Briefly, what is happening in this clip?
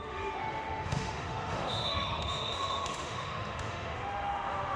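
Gym ambience during an indoor volleyball match: the ball thuds, shoes squeak briefly on the court floor, and crowd voices murmur in the hall.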